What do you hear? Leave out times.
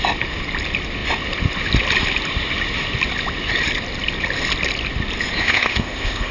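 Sea water sloshing and splashing around a camera held at the surface while a dog and a person swim, with irregular small knocks and splashes throughout.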